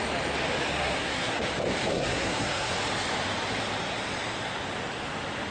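Steady hiss of rain and city traffic on a wet street, with tyres swishing over wet pavement. About one and a half seconds in, three short pitched sounds stand out above the hiss.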